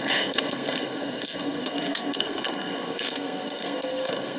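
Irregular light clicks and metal clinks of a torque wrench and socket on the oil pump bolts of a 42RE transmission, as the bolts are tightened to 15 ft-lb.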